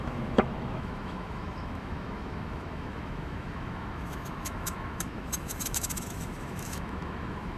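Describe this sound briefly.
A large curved kitchen knife slicing raw vegetables, potato and zucchini, on a wooden cutting board.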